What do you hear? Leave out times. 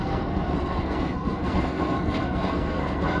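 Diesel railway crane's engine running steadily while it hoists railway wheelsets, with scattered light metallic clicks and clanks.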